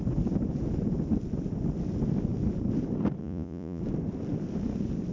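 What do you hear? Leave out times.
Wind buffeting the microphone of a camera carried on a flying multirotor drone: a steady, dense low rumble.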